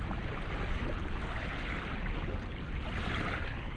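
Water rushing and splashing over a Crittercam strapped to a sea lion as it handles a large octopus at the surface. A steady wash of noise swells louder about one and a half seconds in and again at about three and a half seconds.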